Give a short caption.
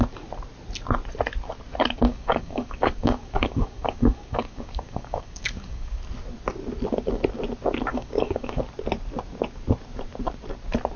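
Someone chewing cream puffs topped with whipped cream and chocolate chips: many quick, irregular mouth clicks and smacks with a little crunch.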